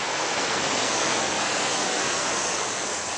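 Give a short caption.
Ocean surf washing onto a beach, a continuous rush of waves that swells and eases.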